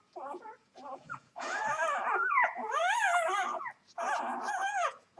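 Newborn Vizsla x Labrador puppies whimpering and squeaking while nursing. Short squeaks come first, then longer, high, wavering cries from about one and a half seconds in.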